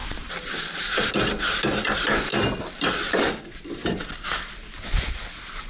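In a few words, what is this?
cookware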